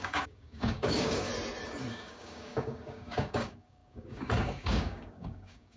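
Kitchen wall oven being opened with a clunk and a baking pan drawn out off the rack, a fading hiss after the door opens, then a heavier thump just before five seconds in as the oven door shuts.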